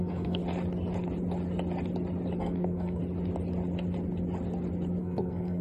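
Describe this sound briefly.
Close-miked biting and crunching of chalky white cornstarch chunks, with crumbling and chewing clicks.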